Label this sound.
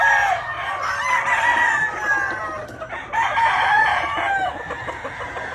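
rooster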